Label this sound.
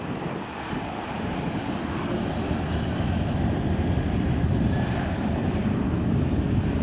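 jet engine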